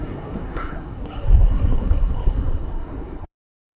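Low rumbling noise on a handheld microphone, with a faint thin high tone in the middle. It cuts off to dead silence near the end.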